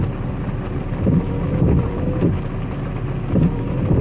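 Steady low engine rumble inside an idling pickup truck's cabin, with a faint steady hum and a few short, soft low thumps at irregular times.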